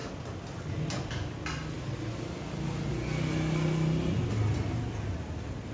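Busy street ambience with a motor vehicle engine running, its low rumble swelling a little around the middle, and two sharp metallic clinks about half a second in.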